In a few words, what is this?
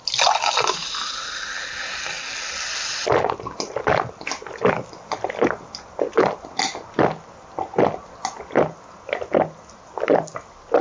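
chewing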